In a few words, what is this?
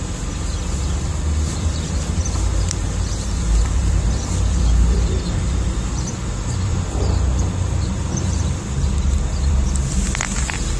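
cat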